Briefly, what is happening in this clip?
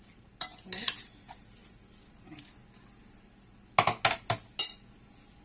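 Metal fork clinking and scraping against a ceramic bowl while stirring a wet seafood salad in sauce: irregular sharp clinks in small clusters.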